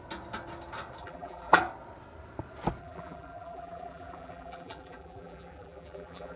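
A few sharp clicks and knocks. The loudest comes a little over a second in, and another follows about a second later. Under them runs a steady faint hum.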